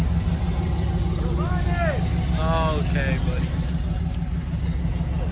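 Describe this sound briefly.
Pickup truck engines running at close range with a loud, steady deep rumble. People's shouts and whoops come over it in several short bursts in the first two-thirds.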